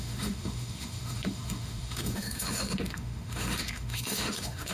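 Light metallic clicks and clinks as a new outdoor hose hydrant is turned by hand, threading it onto the supply pipe inside the wall. A low steady rumble runs underneath.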